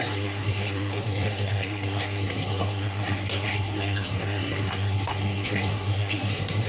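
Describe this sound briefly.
Silicone spatula stirring water, sugar and yeast in a stainless steel bowl: liquid swishing with a few light taps against the metal, over a steady low hum. The yeast is being dissolved to activate it.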